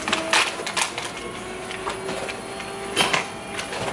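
Gloved hands handling test materials and packaging, giving irregular clicks and rustles. A faint machine whine slowly rises in pitch underneath.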